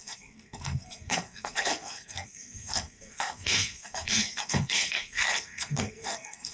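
Silambam bamboo staff swishing through the air in fast spins, with feet stepping and scuffing on a concrete floor: a quick run of short, sharp swishes with a few soft thuds, loudest a little past the middle.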